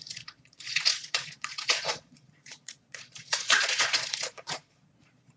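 Upper Deck hockey card pack wrappers being torn open and crinkled by hand, with the cards being handled, in several short bursts of crackling.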